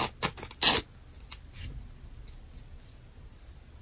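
Paper backing being peeled off a Band-Aid adhesive bandage: a quick run of crackly peeling strokes in the first second, loudest just before the end of it, then a few faint rustles as the bandage is handled.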